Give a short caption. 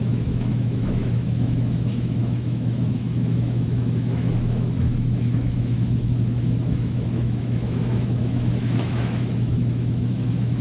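A steady low hum over a faint hiss.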